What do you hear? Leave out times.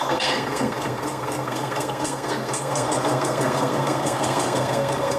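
Bernina sewing machine stitching through a folded cork-leather shoulder strap.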